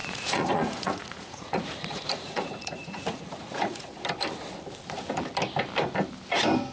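Irregular metal clicks, knocks and scrapes as a cant hook holds a log on a portable band sawmill's steel bed while the steel log dogs are cranked down against it. A louder knock comes about six and a half seconds in.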